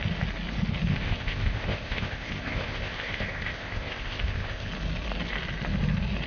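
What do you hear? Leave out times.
Mountain bike rolling along a dirt forest trail, heard through a handlebar-mounted action camera.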